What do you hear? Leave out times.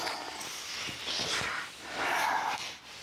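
Hammock and quilt fabric rustling in irregular bursts as a person climbs in, lies down and settles.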